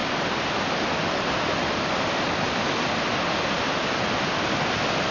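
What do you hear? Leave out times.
Whitewater rapids of the Potomac River rushing steadily, a dense, even wash of water noise.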